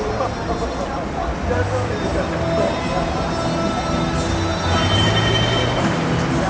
Fullmoon Nachtspaziergang Part XII
Fullmoon on Istanbul, walking down to Osmanbey. Getting tired of walking, sitting down on a table at the Café Prestij, making oneself understood to order a beer, scenic view on the crossroads. End of the walk.
Istanbul Province/Istanbul, Turkey, 23 October 2010